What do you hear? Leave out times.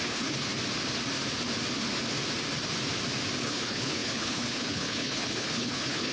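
Shallow stream running over stones, a steady rushing of water.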